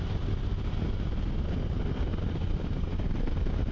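Steady wind buffeting on the microphone over the engine and road noise of a Can-Am Spyder three-wheeled motorcycle cruising at highway speed.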